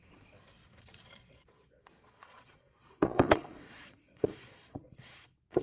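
Old staples being pried out of a wooden footstool frame with a hand tool: scraping and sharp metallic clicks, the loudest cluster a little after three seconds in, then single clicks about once a second.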